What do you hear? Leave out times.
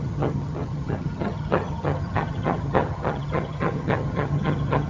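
GWR Small Prairie 2-6-2 tank engine No. 4555 working steam.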